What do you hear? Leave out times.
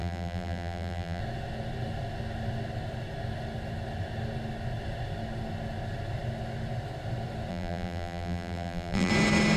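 Steady engine drone of an aircraft heard from aboard it, with a steady whine over a low hum.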